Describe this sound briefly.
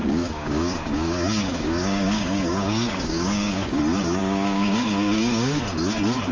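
Beta RR 250 Racing two-stroke engine, fitted with an S3 high-compression cylinder head, revving up and down under load as the bike is ridden on a dirt trail, its pitch rising and falling constantly.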